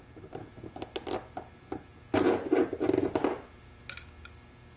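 Small metal transmission parts handled on a workbench: scattered light clicks and taps, then about a second of clattering rattle around two and a half seconds in, and a couple of sharp clicks near the end.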